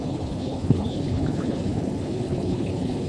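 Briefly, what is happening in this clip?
Wind rumbling on the microphone over a faint steady drone.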